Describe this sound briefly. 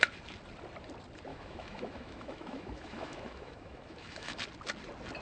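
Kitchen knife cutting a bunch of garlic chives on a wooden cutting board: soft taps and crisp slicing.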